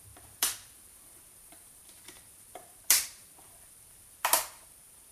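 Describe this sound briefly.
Plastic retaining clips of an MSI GS60 laptop's bottom cover snapping loose as the cover is pried open with fingernails: about nine sharp snaps at irregular spacing.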